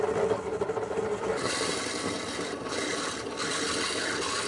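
Power drill turning a hole saw up through the van floor's tar-like sound-deadening mat from underneath: a steady grinding, rasping whir that turns harsher about one and a half seconds in as the saw bites.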